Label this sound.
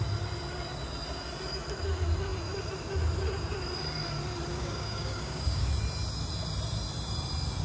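RC car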